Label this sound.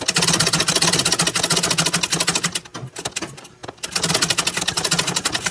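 sewing machine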